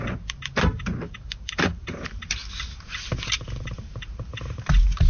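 Newly programmed Nissan smart key fob being handled and its buttons pressed, a scatter of sharp clicks, then two heavy low thumps about five seconds in, the loudest sounds.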